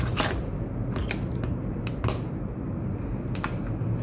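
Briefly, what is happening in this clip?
Handling a Canon EOS R camera body while fitting its battery.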